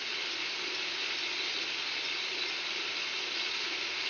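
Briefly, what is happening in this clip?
Metal lathe running, its chuck spinning a workpiece at speed with the cutting tool at the work: a steady mechanical noise.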